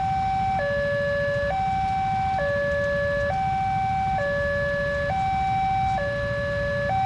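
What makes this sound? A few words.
level crossing alarm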